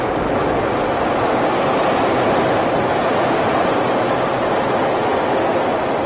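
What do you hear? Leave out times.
Cockpit noise of an F/A-18 Hornet in flight: a steady rush of air and the twin jet engines' drone, swelling and easing in slow waves as the jet manoeuvres, with a faint high steady tone under it.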